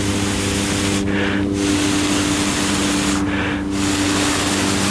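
Breath blown steadily onto a smouldering cramp ball fungus (Daldinia concentrica): three long blows, each broken by a short pause to breathe in. The air keeps the damp fungus tinder glowing in its first stage after lighting.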